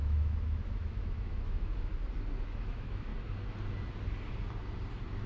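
Steady low rumble with a faint high hum: the background noise of a small restaurant, with ceiling air conditioning and fans running.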